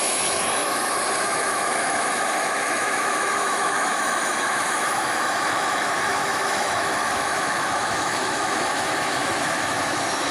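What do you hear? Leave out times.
A Boeing 737-400's CFM56-3 turbofan engines whining at taxi power as the jet rolls past, a loud steady jet whine over engine rush.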